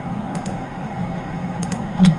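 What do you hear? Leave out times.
Scattered sharp clicks of a computer mouse and keyboard being worked, about a dozen in all.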